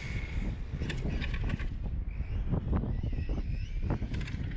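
Wind buffeting the microphone, with the faint whine of the RC rally car's electric motor rising and falling as it is driven hard across concrete on a 3S battery, and a few sharp clicks.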